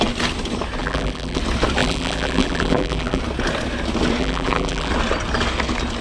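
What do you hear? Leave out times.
Trek Marlin 7 hardtail mountain bike rolling over a dirt trail: a steady rumble of tyres on the ground.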